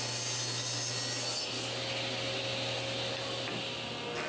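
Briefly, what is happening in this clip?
Table saw running and ripping rough hardwood boards, its cutting noise rising and falling with each pass over a steady motor hum.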